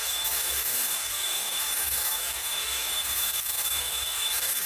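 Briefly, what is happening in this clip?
DeWalt angle grinder running with a steady high whine, its disc grinding the steel teeth of a hedge trimmer blade to sharpen them.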